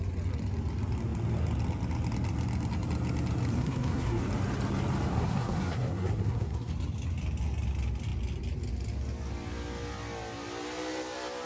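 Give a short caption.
Motor vehicle engine running loud and steady.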